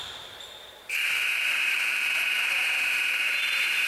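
Gym scoreboard buzzer: one long, loud buzz that starts suddenly about a second in and holds steady.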